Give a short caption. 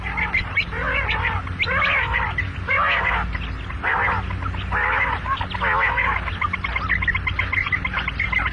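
Quail calling over and over in short repeated calls.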